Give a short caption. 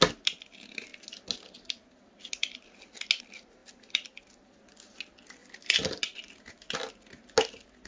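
Snap-off utility knife cutting curls and chunks from a bar of dry soap: a string of sharp, irregular crunches and cracks as the pieces break away, with scraping between them.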